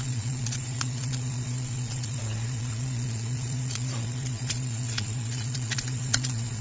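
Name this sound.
pry tool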